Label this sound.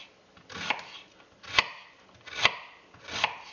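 knife chopping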